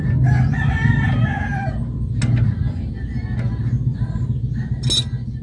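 A rooster crows once, a call of about a second and a half starting about half a second in, over a steady low hum. Sharp metal clinks come from the wrench and brake parts being handled, the loudest a ringing clink near the end.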